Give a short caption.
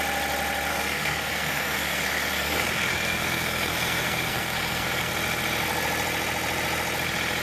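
John Deere 2038R's three-cylinder diesel engine running under hydraulic load, with the loader curl circuit held against its pressure relief valve.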